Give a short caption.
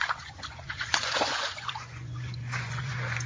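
A dog splashing and pawing through shallow, muddy creek water: a run of irregular small splashes and patters.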